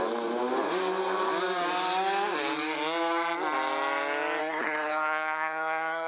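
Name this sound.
motorcycle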